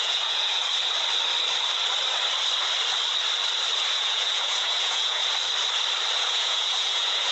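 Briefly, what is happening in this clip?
New York City subway train running alongside the platform: a loud, steady rush of wheels on rails with a high ring held over it.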